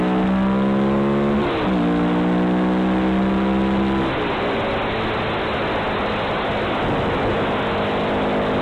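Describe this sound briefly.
Harley-Davidson V-Rod's liquid-cooled V-twin running at highway speed.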